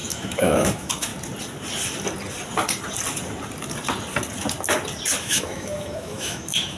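A person eating soft amala and fish stew by hand: quiet chewing with scattered wet lip smacks and clicks, and a short hum of the voice about half a second in.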